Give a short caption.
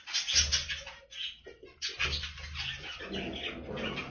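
Budgerigars chattering: a busy run of rapid, high chirps and warbles.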